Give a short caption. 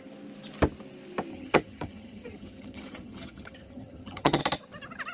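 Sharp knocks and taps on T1-11 plywood siding as a panel is set against the wall: a few quick taps, two hard knocks.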